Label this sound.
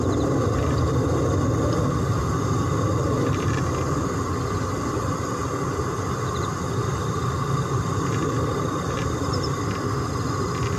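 rumble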